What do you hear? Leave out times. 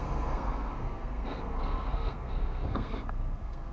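A heavy dump truck's diesel engine pulls up alongside, heard from inside a car.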